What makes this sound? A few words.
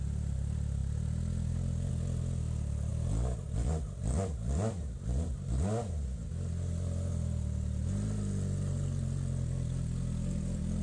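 motorcycle engine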